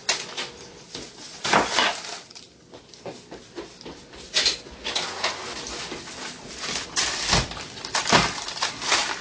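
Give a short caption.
Groceries being set down on a tile floor: plastic shopping bags rustling, with irregular clunks and knocks as bagged items and cases of drinks are put down.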